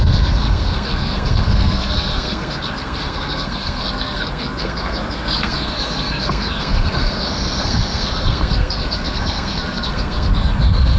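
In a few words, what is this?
bird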